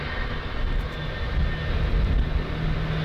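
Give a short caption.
Jet aircraft engine noise across an airport apron.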